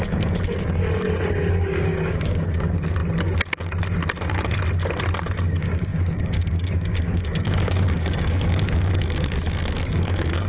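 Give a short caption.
Loud, steady low rumble of wind and trail vibration picked up by a GoPro camera riding on a mountain bike over dirt forest tracks.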